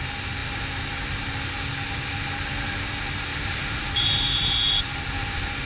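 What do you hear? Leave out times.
Carburetted motorcycle engine running at road speed, with wind rushing over the microphone.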